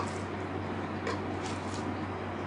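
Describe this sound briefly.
Hands squeezing and picking through moist minced meat in a steel bowl: soft squishing with four short clicks against the metal.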